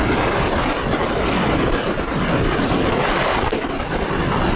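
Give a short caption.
Wind rushing and buffeting over the microphone, mixed with the running of a 2023 Suzuki GSX-8S's parallel-twin engine and tyre noise at steady highway speed: a dense, fluttering low rumble with no change in pace.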